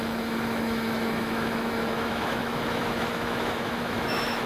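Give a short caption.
Airflow rushing over a radio-controlled model plane in flight.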